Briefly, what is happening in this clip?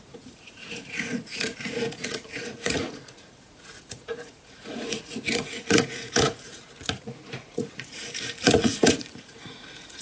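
A kitchen knife skinning a raw fish fillet on a wooden cutting board, with irregular scraping and rubbing strokes as the blade works between skin and flesh.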